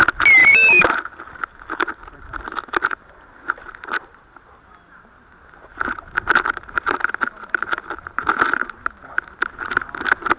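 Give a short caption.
Body-mounted camera on a moving dog.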